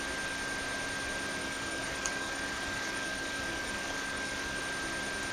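Room tone: a steady hiss with a thin, steady high whine running under it, and a faint tick about two seconds in.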